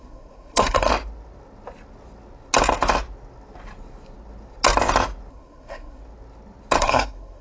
Sound effects > Objects / House appliances
Sunglasses being dropped.